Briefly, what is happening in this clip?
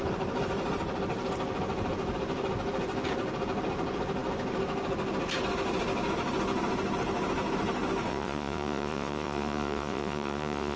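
The 1859 steam yacht Gondola under way: a steady noisy running sound with a faint steady tone and two sharp clicks.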